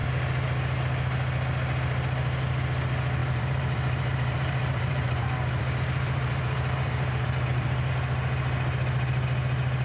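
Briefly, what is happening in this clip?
Type 87 self-propelled anti-aircraft gun's V10 diesel engine idling steadily.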